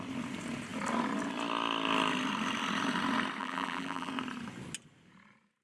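American bison bellowing: long, deep, drawn-out roars that overlap and carry on for about five seconds before fading out.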